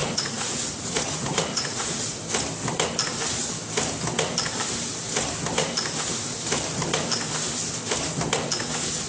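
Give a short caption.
Aluminium foil container-making press running.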